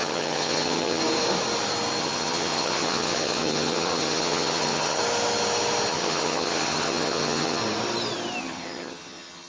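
Upright vacuum cleaner running steadily with a high motor whine, then switched off about eight seconds in, the whine falling in pitch as the motor spins down.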